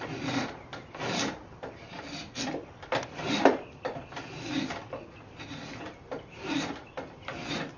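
Two-handled curved drawknife shaving a cedar stave clamped in a shaving horse: a run of short scraping cuts, roughly one to two strokes a second.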